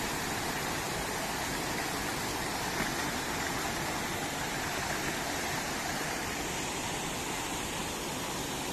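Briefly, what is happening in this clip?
Rushing water of a rocky mountain stream and waterfall cascading between boulders, a steady even hiss.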